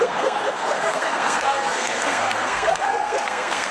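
Audience applause, many hands clapping steadily, with laughter and voices mixed in.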